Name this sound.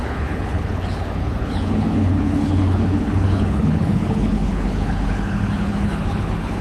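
traffic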